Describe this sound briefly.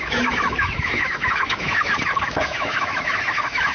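A flock of white broiler chickens clucking steadily.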